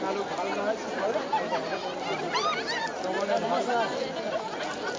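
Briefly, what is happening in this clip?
A large crowd of people talking and calling out all at once: a dense, continuous babble of voices, with a few louder raised voices standing out.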